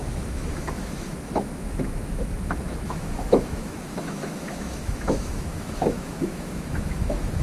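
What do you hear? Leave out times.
Water lapping and slapping against a bass boat's hull in short, irregular slaps.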